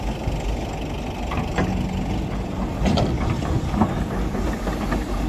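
Hyundai crawler excavator running steadily as it scoops and dumps refuse, with a held tone for about a second near the middle and a few sharp clanks and knocks from the bucket and arm.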